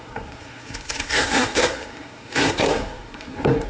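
FedEx cardboard shipping box being handled, its surface rubbing and scraping in several short strokes.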